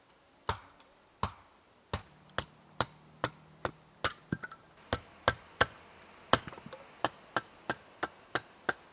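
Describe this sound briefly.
Wooden baton knocking on a knife driven through a stick, batoning kindling.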